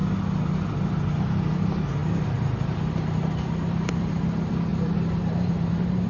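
Minivan engine idling with a steady low hum, and one short click about four seconds in.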